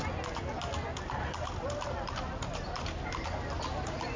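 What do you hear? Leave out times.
A horse's hooves clip-clopping on a paved street.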